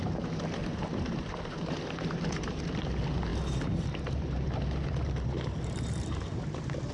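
Wind buffeting the camera microphone over open water in a steady rush, with scattered sharp ticks throughout.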